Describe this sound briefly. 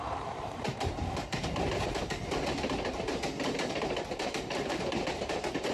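Mumbai suburban electric multiple-unit local train passing at speed.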